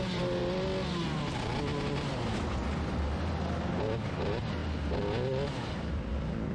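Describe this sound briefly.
Onboard sound of a 125cc micro sprint car engine at racing speed, its pitch rising and falling with the throttle.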